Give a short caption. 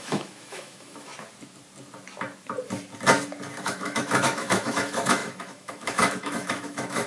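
A Bogota rake lock pick rattling and clicking rapidly over the pins inside a cylinder lock as it is raked in and out, in uneven bursts with short pauses.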